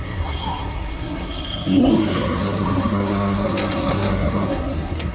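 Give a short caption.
Electric target carrier motor running, moving a paper air-pistol target along its wire line.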